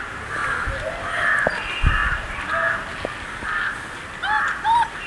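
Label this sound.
bird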